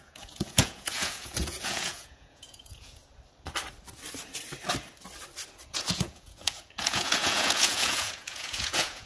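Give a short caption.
Cardboard shipping box being opened by hand: packing tape ripped off, flaps pulled open and the contents rustled, heard as several spells of tearing and scraping with a few knocks between them.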